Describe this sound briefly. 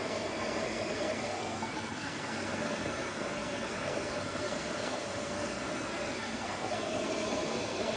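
Steady aircraft cabin noise in flight: a rush of air with the drone of the engines and several steady hums.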